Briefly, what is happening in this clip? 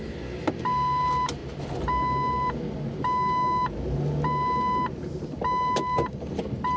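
Jeep Wrangler's engine running as it drives over a bumpy dirt trail, heard from inside the cab, with knocks and rattles.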